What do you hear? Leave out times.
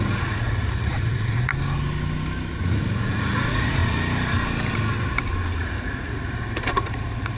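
ATV engine running on a woodland trail, its pitch rising and falling again and again as the throttle is worked.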